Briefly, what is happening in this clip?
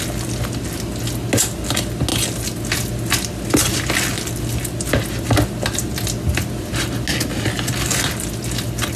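A spoon stirring thick mashed avocado in a plastic food container: soft squishing with irregular scrapes and taps of the spoon against the container.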